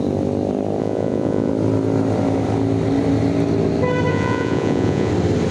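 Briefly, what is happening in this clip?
A motor vehicle engine running steadily close by, its pitch drifting slowly.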